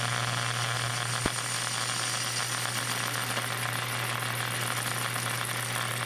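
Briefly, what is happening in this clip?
Metal lathe running while a carbide-insert tool turns down the outside diameter of a metal pulley blank: a steady motor hum under a hiss of cutting noise.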